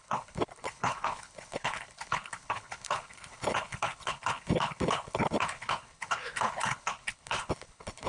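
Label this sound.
writing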